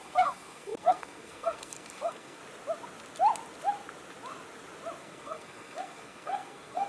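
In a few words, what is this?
animal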